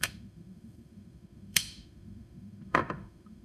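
Three sharp clicks and knocks of a metal lipstick tube and a jewelled bow-shaped lipstick case being handled and set down on a table. The second click is the loudest.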